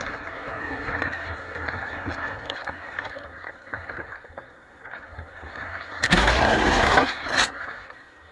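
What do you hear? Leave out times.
Seawater sloshing and splashing against a surfboard and its board-mounted camera as a surfer paddles through whitewater.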